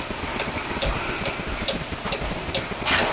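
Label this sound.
cuckoo clock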